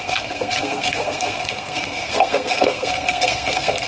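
Silicone spatula stirring and scraping soft-setting scrambled eggs around a stainless steel saucepan: a run of irregular soft scrapes and light clicks against the pan.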